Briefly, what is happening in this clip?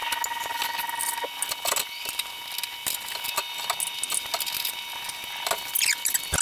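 Light metal clinks, rattles and short scrapes of the stainless exhaust and the CSP Hideaway muffler being handled and fitted, with hand tools touching the metal.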